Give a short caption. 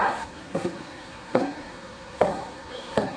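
Chinese cleaver slicing king oyster mushrooms on a wooden cutting board.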